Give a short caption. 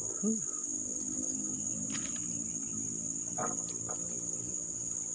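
Forest insects buzzing in a steady, unbroken high-pitched drone.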